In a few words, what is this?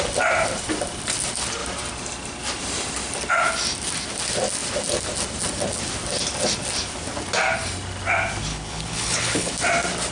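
dog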